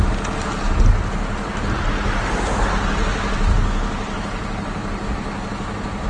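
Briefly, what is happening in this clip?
Road traffic on an expressway, a steady rushing noise with a low rumble.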